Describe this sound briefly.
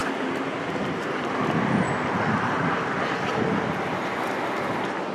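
Steady outdoor background noise.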